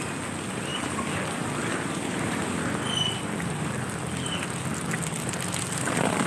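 Steady rain falling on an umbrella overhead and on a wet street, with a brief louder whoosh about six seconds in and a few short high chirps.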